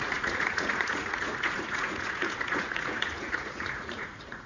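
Audience applauding at the end of a talk, the clapping slowly dying away near the end.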